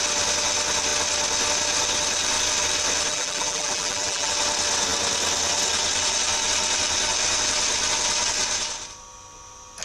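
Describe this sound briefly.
Metal lathe running while a 7 mm twist drill in the tailstock chuck bores through a cold-rolled steel plate held in a four-jaw chuck. It makes a steady whirring, hissing cutting noise, and the drill is one the machinist judges in need of resharpening.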